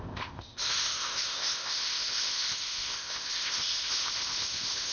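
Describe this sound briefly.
Light clicks of metal brake parts being handled.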